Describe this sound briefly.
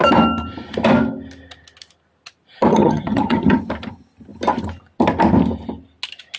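Metal hand tools and parts clattering and clinking as they are handled and set down on a workbench.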